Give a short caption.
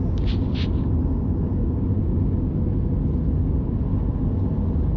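Steady roar of an airliner's engines and rushing air, heard inside the cabin during the descent to land.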